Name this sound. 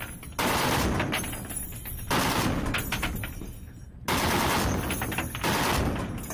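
machine gun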